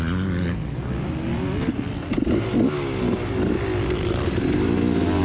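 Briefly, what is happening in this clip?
Two-stroke dirt bike engine running at low revs and blipped on the throttle.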